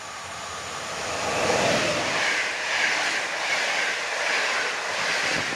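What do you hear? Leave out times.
Passenger train of an EP07 electric locomotive and PKP Intercity coaches passing at speed.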